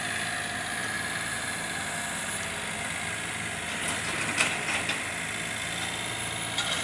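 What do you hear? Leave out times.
A vehicle engine running steadily with an even low hum.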